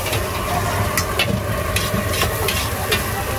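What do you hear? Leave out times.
A metal ladle scraping and clanking against an iron wok as shredded vegetables and fried chicken pieces are stir-fried, sizzling steadily.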